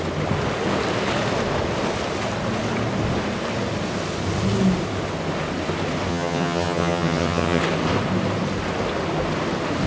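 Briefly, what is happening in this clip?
Boat engines running through rough surf, with waves crashing and wind buffeting the microphone.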